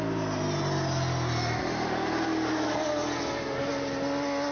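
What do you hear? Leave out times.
Racing sport-bike engines from a supersport and superbike field going through a corner, several bikes at once. Their engine notes fall and rise as they brake and accelerate.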